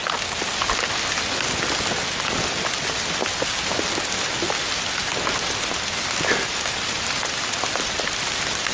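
Light rain falling: a faint steady hiss with scattered sharp drop ticks at irregular intervals.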